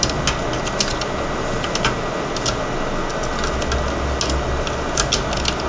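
Small irregular clicks and ticks of a copper heat-pipe heatsink being seated and pressed onto a Dell Latitude D630 motherboard's processor and graphics chip, over a low steady hum.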